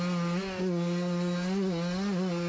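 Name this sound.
dirt bike engine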